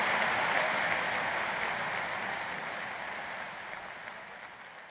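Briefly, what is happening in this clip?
Audience applauding steadily.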